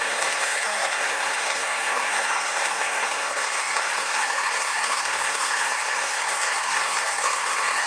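Power equipment running steadily, a loud even mechanical noise that cuts off abruptly near the end.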